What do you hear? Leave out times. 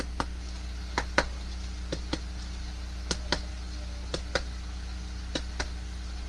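Scattered light clicks and taps at an irregular pace, about twenty in all, over a steady low electrical hum.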